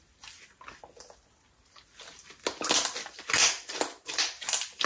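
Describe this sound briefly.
Slime being kneaded and squeezed by hand, making sticky crackling clicks and small air-bubble pops.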